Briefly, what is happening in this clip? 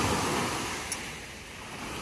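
Small waves breaking and washing up a sandy beach.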